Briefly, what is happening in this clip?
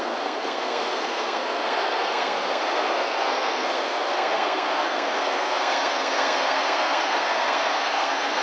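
Jet airliner engines running.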